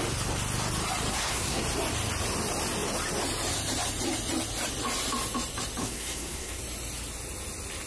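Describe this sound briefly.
Pressure washer jet spraying water onto a car's metal body panels and glass: a steady hiss of spray that swells and dips as the jet is swept across the car.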